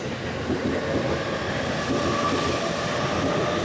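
E231-series electric commuter train accelerating away from the platform: a steady rumble of wheels on rail with irregular clattering, and a steady whine that comes in about halfway through.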